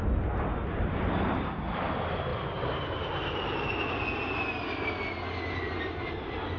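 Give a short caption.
Formation of two A-10 Thunderbolt II jets and a P-38 Lightning flying past: a loud, steady rush of engine noise, with a high jet whine that falls in pitch as the formation goes by.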